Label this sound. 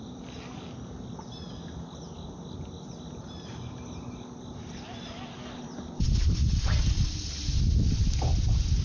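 wind noise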